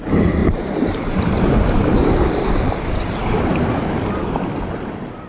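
Fast, shallow river rushing over rocks, heard at water level as a steady rush of water. It fades out near the end.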